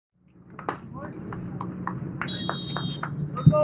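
Referee's whistle, a short high steady blast about two and a half seconds in, over a low hum and scattered clicks from a soccer livestream's field audio; a man's voice starts near the end.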